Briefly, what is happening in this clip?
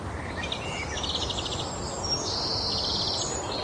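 A few clicks.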